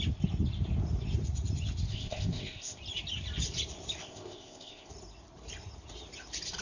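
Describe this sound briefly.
Aviary budgerigars chirping and chattering, with wings flapping as birds flutter about.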